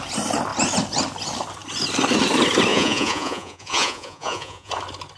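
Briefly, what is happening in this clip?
Tamiya Blackfoot Xtreme RC monster truck driving over dirt and pine needles: its electric motor and gears whirring while the tyres scrabble and crunch over the ground.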